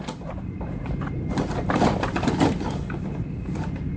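Clear plastic bag of exhaust-kit hardware crinkling and rustling as it is handled, with scattered small clicks, busiest in the middle.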